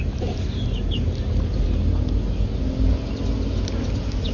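Outdoor rural ambience: a steady low rumble with a few faint, short bird chirps, and a single sharp click near the end.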